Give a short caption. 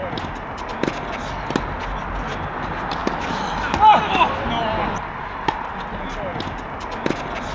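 Tennis ball struck with rackets.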